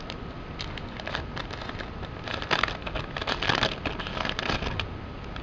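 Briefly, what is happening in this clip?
Crinkling and rustling of a CD's thin sleeve being handled.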